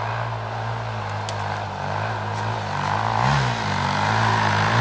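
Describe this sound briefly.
Dirt-bike engines.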